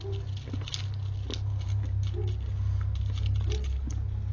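Scattered faint clicks and rattles of small hard mints and their plastic packaging being handled, over a steady low hum.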